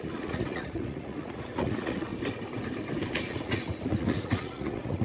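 Passenger train running at speed, heard at an open coach doorway: a steady rumble from the LHB coach's wheels on the rails, with a run of sharp, irregular clacks from about two seconds in as the wheels cross rail joints and points.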